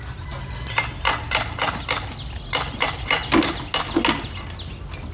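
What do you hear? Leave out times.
Building-site work noise.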